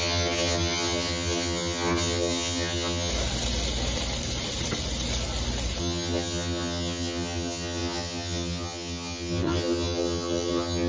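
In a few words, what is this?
frying pan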